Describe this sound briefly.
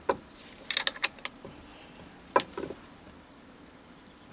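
Sharp metallic clicks and short rattles of a T-handle hex key being seated in and turned in stainless steel Allen bolts, tightening a small 4-jaw chuck onto its backplate.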